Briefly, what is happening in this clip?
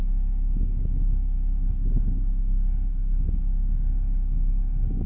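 Steady low rumble with a constant hum, with scattered soft knocks and thuds.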